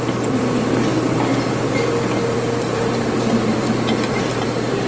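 Letterpress printing press running, its inked rollers and gears turning: a steady mechanical noise with a low hum and faint scattered ticks.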